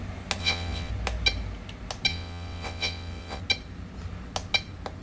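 Short, high key-press beeps from a Flysky FS-i6X RC transmitter as its menu buttons are pressed, about a dozen at irregular intervals. The beeps are faint over a low steady hum.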